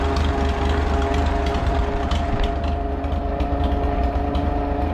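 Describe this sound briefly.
1937 Farmall F20's four-cylinder engine running steadily with no muffler as the tractor drives off, an unmuffled exhaust note holding a steady pitch. It is running rich, which the owner puts down to a flooding carburetor.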